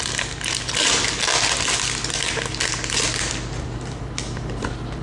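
Foil wrapper of a Pokémon trading card booster pack being torn open and crinkled by hand: a run of crackling rustles that dies down about three and a half seconds in, followed by quieter handling with one small click.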